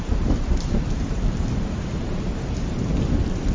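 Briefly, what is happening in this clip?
Steady heavy rain with thunder rolling through.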